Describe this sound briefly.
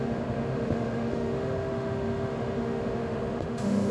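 Melag Vacuclav 31B steam autoclave running with a steady mechanical hum.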